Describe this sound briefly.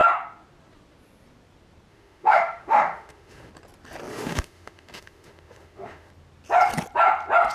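Dog barking in short bursts, mostly in pairs, about ten barks in all.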